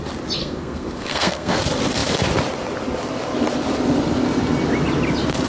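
Rustling and handling noise from the camera and fleece clothing in a few bursts as the filmer moves. A faint short bird chirp comes just before, and one sharp click about five seconds in.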